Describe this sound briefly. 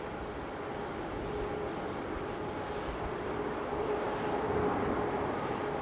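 Distant jet engine noise from a landing Boeing 787-9 airliner.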